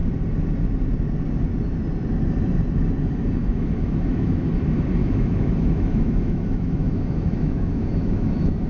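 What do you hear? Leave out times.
Cabin noise of an Airbus A300 taxiing after landing: a steady low rumble from the jet engines and rolling wheels, heard inside the cabin, with a faint thin whine above it.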